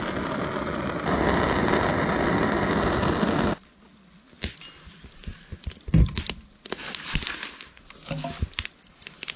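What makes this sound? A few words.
butane torch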